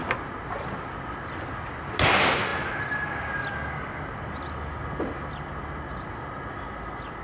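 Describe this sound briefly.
A few light knocks.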